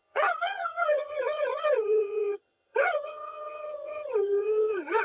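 Afghan hound howling: two long, wavering howls with a short break between them, the second ending in a quick dip and rise in pitch.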